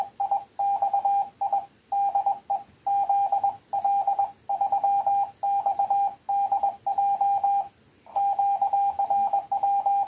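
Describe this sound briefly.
Morse code from a QCX mini 5 W CW transceiver on 20 m.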